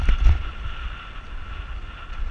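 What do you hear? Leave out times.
Mountain bike riding down a dirt trail, heard from a helmet-mounted GoPro: wind on the microphone and tyre rumble, with knocks as the bike hits bumps.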